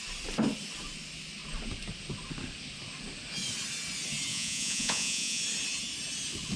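Outdoor ambience: a steady high hiss with scattered faint knocks and one sharp click about half a second in; the hiss grows denser about three and a half seconds in.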